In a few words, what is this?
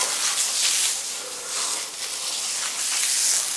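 hiss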